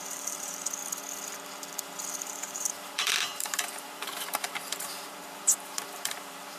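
Small metal parts of a silver petrol lighter being handled: one loud, short scraping clatter a little past halfway, then a few light clicks and taps. A steady low hum sits underneath.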